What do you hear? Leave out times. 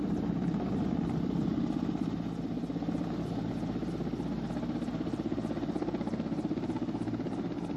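Helicopter on a rooftop with its engine running and main rotor turning. The sound is a loud, steady mechanical run with a regular rhythmic beat from the blades.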